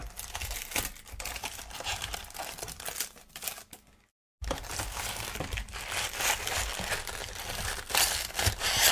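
Cardboard trading-card box being torn open by hand, then foil-wrapped card packs crinkling as they are pulled out of it. The sound cuts out completely for a moment about halfway.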